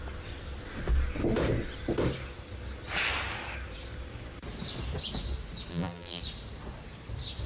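A cat dragging a sheet and thin blanket in its teeth across a bed: a couple of soft thumps and a rustle of cloth. Small birds chirp repeatedly from about halfway through.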